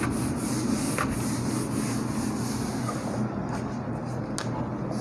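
Cloth rubbing across a whiteboard, wiping it clean, a steady scrubbing hiss that stops about three and a half seconds in, over a steady low hum. One sharp click about four and a half seconds in.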